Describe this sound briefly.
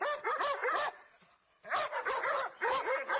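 Kangal-type shepherd dog on a chain barking frantically in a fast string of barks.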